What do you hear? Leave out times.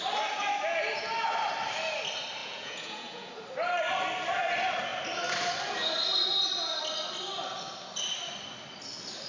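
Youth basketball game in an echoing gym.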